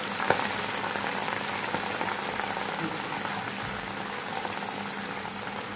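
Water boiling in a frying pan over hot oil with green chillies and curry leaves, a steady bubbling fizz: the tempering water for dhokla at the boil. A single click about half a second in.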